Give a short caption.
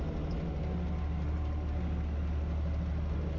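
UTB 445 tractor's diesel engine running steadily while the tractor drives over tilled ground with its rotary tiller, heard from inside the cab.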